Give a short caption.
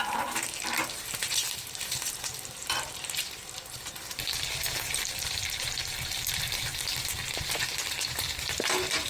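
Food frying in a hot pan.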